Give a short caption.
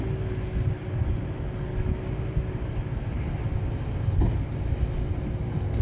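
Boat engine running steadily: a low rumble with a constant hum.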